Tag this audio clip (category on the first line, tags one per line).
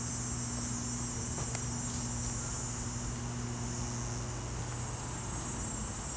Soundscapes > Other
interlochen
buildings
courtyard
fieldrecording